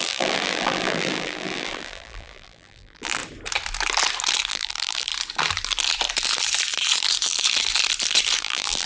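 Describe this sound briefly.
Foil wrappers of Bowman Draft baseball card packs crinkling and tearing as the packs are ripped open and the cards handled.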